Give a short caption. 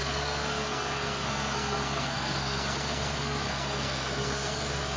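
John Deere forestry forwarder's diesel engine running steadily while its hydraulic loader crane swings and grips brush.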